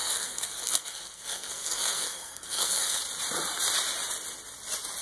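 Tissue paper rustling as it is handled and pushed aside while a gift box is unpacked.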